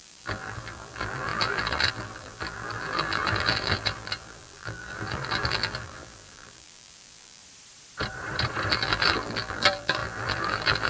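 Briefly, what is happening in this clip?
Radio-controlled model car's drive motor heard close up from the car itself, its pitch rising and falling with speed.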